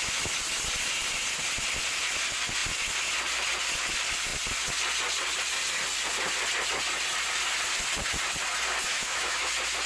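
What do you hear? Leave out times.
Pet grooming blow dryer blasting a steady hiss of air over a wet dog's coat.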